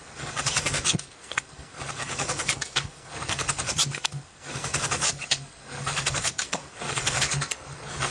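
A cleaver chopping rapidly through radish onto a cutting board: fast runs of knife strikes in repeated bursts about a second long, with short pauses between.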